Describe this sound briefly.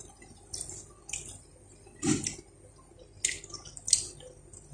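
Close-miked eating sounds.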